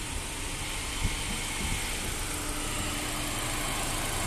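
Ford New Fiesta's engine idling steadily under the open bonnet, a constant hum with an even hiss over it.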